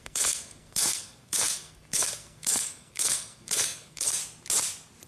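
A suppressed Taurus TX22 .22 LR pistol fires a rapid string of about ten shots, roughly two a second. The rounds are CCI Quiet Semi-Auto subsonic ammunition, and each shot is a short, quiet crack with a brief tail.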